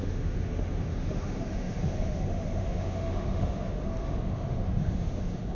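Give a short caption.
Busy city-street ambience: a steady low rumble of road traffic.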